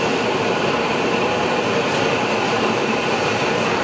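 Steady roar of a large propane heating torch burning without a break.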